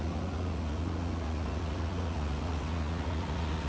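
A steady low rumble under a continuous noisy background hum, with no sudden events.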